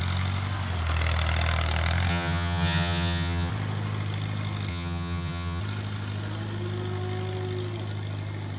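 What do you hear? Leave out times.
1949 Farmall Cub's four-cylinder flathead engine working.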